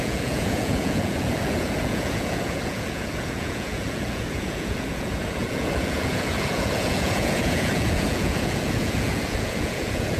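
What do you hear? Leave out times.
Surf breaking and washing up a stony beach.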